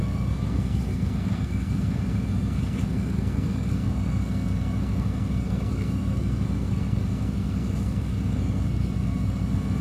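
An engine idling: a steady, low, even hum that neither rises nor falls.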